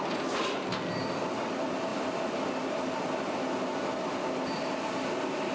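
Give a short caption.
Toilet-paper rewinding and log-handling machinery running with a steady mechanical clatter and hum.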